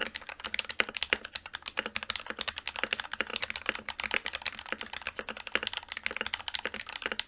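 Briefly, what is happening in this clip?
Fast, steady typing on an NK65 Milkshake Edition mechanical keyboard: polycarbonate case, aluminium plate, prelubed NK_ Silk Yellow linear switches and PBT Cherry-profile keycaps. The keystrokes run densely together, with a few brief pauses.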